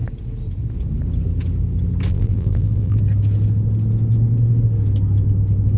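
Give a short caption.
Car engine and road noise heard inside the cabin of a moving car.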